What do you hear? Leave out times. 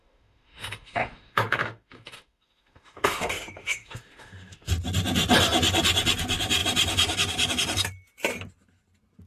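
Hand saw cutting a wooden strip clamped in a bench vise: four runs of quick back-and-forth saw strokes with short pauses between them.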